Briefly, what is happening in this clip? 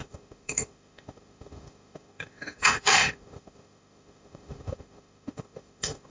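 Scattered light clicks and taps of hands working on an opened iPad and its parts.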